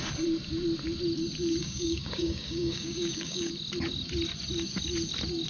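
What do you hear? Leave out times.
Evening chorus of frogs and insects.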